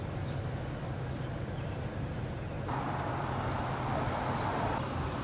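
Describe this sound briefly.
Road traffic going by on a wet street, over a steady low hum.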